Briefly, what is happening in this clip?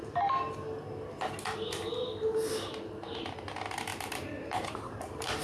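Scattered sharp clicks and light handling taps from working with a hot glue gun and foamiran craft petals.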